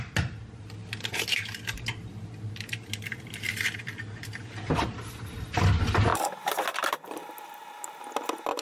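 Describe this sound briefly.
Cooking eggs in a nonstick frying pan: a string of sharp clinks, taps and knocks from the pan and kitchen utensils, scattered irregularly, with a silicone spatula stirring the eggs in the pan.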